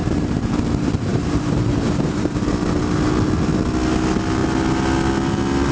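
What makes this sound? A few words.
motorcycle engine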